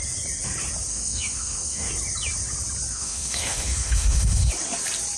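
Steady high insect drone with a few short bird chirps that fall in pitch. A low, muffled rumble lasts about a second near the end.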